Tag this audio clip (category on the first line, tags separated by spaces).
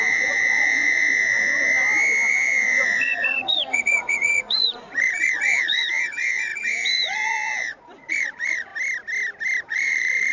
Soundscapes > Urban
streets voices antifascist strike manifestation general brussels demonstration